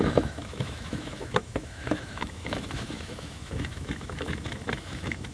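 Scattered small clicks, taps and rustles of hands working the strap and locking mechanism of a fishing seat frame on an inflatable paddle board.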